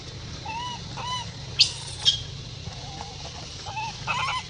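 Infant macaque crying in short, arched coo calls, repeated several times. Two brief shrill squeaks stand out about two seconds in.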